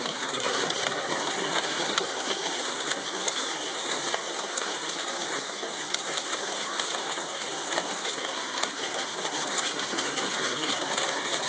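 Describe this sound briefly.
Hail up to half an inch drumming on a vehicle's roof and windows, heard from inside the cabin: a dense, steady clatter of countless small impacts.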